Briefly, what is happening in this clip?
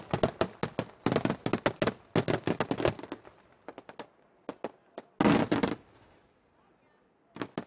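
Daytime fireworks.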